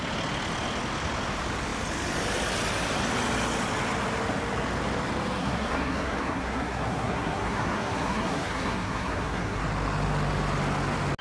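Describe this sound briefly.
Emergency vehicle siren passing in traffic: a fast yelp.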